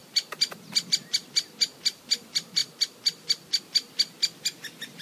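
Woodpecker calling: a long unbroken run of short, high call notes repeated evenly about four times a second.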